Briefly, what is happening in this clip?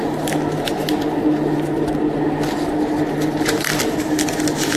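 A steady low mechanical hum.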